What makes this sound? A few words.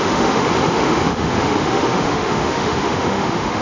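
ocean waves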